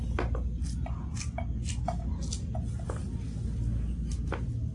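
Okra being cut by hand with a small kitchen knife: short irregular clicks, about two or three a second, as the blade goes through the pods and pieces drop into a plastic bowl, over a steady low background rumble.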